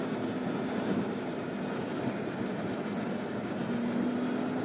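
Steady road and engine noise from a vehicle driving on a highway, with a constant low hum underneath.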